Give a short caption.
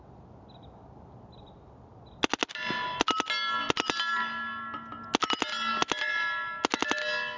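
A fully automatic firearm fired in short rapid bursts.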